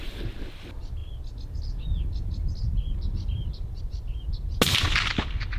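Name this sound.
gunshot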